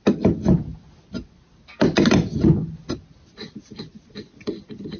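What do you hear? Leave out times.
A few scattered clicks and clunks of parts being handled.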